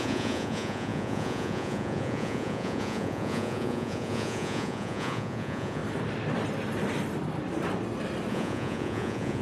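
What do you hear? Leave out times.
Intermodal container train's freight cars rolling past on the rails: a steady rumble of steel wheels on track with irregular clacks.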